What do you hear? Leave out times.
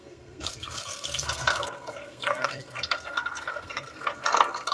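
Tap water running into a steel kitchen sink while cubed potatoes are rinsed in a plastic colander.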